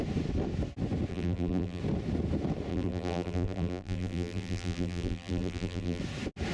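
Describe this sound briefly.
Wind buffeting the microphone on an open beach, a steady rumbling noise, with indistinct talk from a crowd and surf behind it. The sound drops out for an instant several times.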